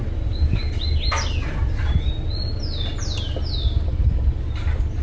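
A small bird chirping: a few short high chirps, then about three quick downward-sliding notes near the middle, over a steady low rumble with a few faint clicks.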